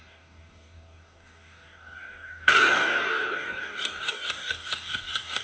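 A sudden loud bang about two and a half seconds in that echoes through a large empty building and fades over about a second, followed by a run of sharp, evenly spaced cracks, about four a second, typical of airsoft shots.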